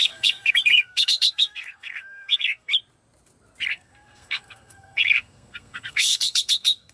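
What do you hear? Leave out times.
Red-whiskered bulbul calling and singing in quick bursts of short, sharp notes, with a few brief pauses between phrases. These are the fired-up 'chè chéc' calls of a caged decoy bulbul, used to lure wild bulbuls.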